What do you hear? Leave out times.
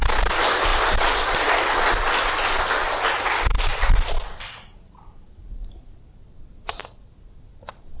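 Audience applauding.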